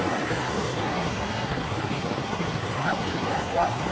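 Steady outdoor road ambience: traffic and crowd noise with indistinct voices, and a brief louder sound near the end.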